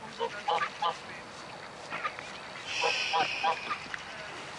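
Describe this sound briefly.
Mute swans and mallards calling on the water: short nasal calls in quick runs of two or three, repeated a few times.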